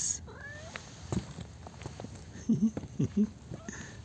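A tabby cat gives a short rising meow just after a brief hiss at the start. A few loud, low thumps follow later on, the loudest sounds here.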